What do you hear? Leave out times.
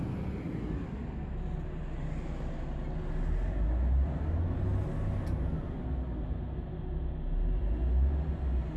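Volvo B12BLE city bus's DH12E diesel engine running in neutral and being revved, a deep rumble that swells several times.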